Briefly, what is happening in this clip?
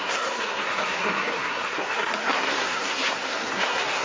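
Shallow stream rushing over rocks, with a few splashes as a man bathing in it scoops water over himself.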